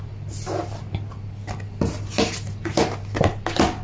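Oracle cards being handled: drawn from the deck and laid down on a table, a series of soft slides and light taps.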